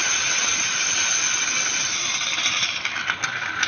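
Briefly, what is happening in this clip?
Aerosol can of Koby tire sealant discharging through its hose into a scooter tire's valve.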